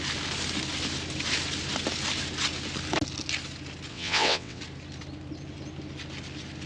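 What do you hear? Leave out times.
Footsteps and the rustle and crackle of dry, drought-curled corn leaves brushing against people walking between the stalks.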